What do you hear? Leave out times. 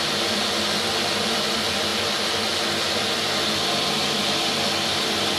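Countertop blender running steadily with a constant motor hum, whipping mustard and oil into mayonnaise.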